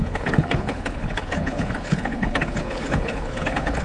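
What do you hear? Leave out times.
Bicycle rolling over snow: a steady stream of irregular crunches and clicks from the tyres and the bike, over a steady low rumble.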